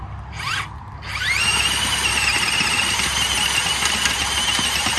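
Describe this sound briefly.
Cordless drill driving a Power Planter auger into watered soil to bore planting holes, running with a high motor whine.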